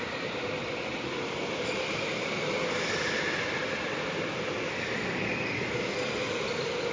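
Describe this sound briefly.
Electric go-karts running around an indoor track, their motors whining with a pitch that rises and falls as they speed up and slow down.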